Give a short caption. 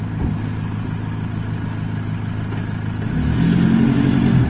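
Toyota Hilux pickup engine running steadily while oil palm fruit bunches are thrown into its bed, landing with several sharp thuds.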